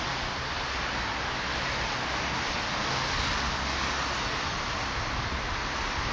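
Steady outdoor street noise: a continuous low rumble and hiss with no distinct events, like passing traffic.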